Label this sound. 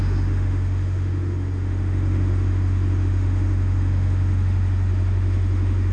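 boat engine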